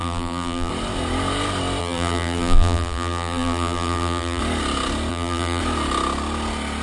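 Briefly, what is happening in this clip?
Yamaha WR250R 250 cc single-cylinder four-stroke engine running as the motorcycle is ridden along a sandy track.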